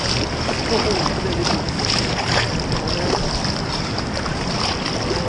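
Steady rush of a fast river current and wind on the microphone, with a few short clicks and knocks of handling near the middle.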